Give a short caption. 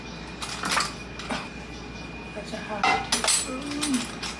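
Wire whisk clinking and tapping against the sides of a glass measuring cup as a liquid cake-batter mixture is whisked, in irregular strokes.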